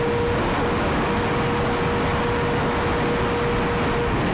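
Superbike riding at a steady speed, its engine holding one steady note under heavy wind rush on the microphone; the note breaks off near the end.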